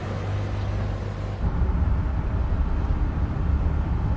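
City bus driving along a road, its noise fading as it pulls away; after about a second and a half it gives way to a steady low rumble of engine and road noise heard inside the bus cabin.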